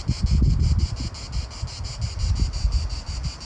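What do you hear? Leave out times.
Insects chirping steadily in a fast, even pulse, with gusts of wind buffeting the microphone.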